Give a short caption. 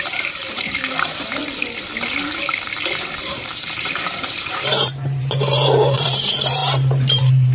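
Hot oil sizzling steadily in a pan as food fries.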